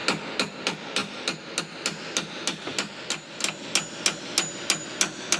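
Fast, evenly spaced percussive knocking, about three and a half sharp strikes a second, keeping a steady beat throughout.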